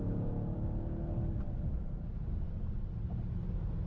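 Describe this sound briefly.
Dodge Charger's engine and road noise heard from inside the cabin while cruising at highway speed.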